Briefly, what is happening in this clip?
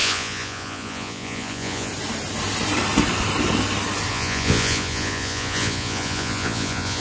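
Numatic Hetty cylinder vacuum cleaner running with a steady suction hiss as its metal wand sucks shredded paper and grit off the bottom of a metal drawer.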